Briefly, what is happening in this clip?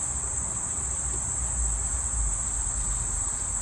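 Steady, high-pitched drone of an insect chorus that runs without a break, over a low, uneven rumble.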